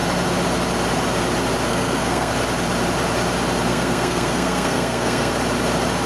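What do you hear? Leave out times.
Steady drone of a ship's engine-room machinery running, a constant hum with no change in level.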